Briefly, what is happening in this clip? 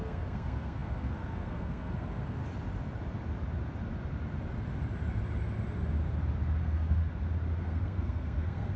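City street traffic noise: a steady rumble of passing vehicles.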